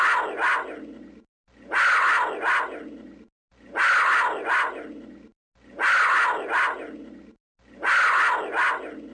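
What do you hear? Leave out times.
A panther's growling call.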